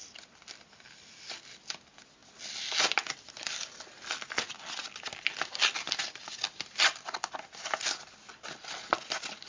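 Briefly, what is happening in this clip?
Paper and card packaging of a SIM card being handled by hand, rustling, crinkling and tearing.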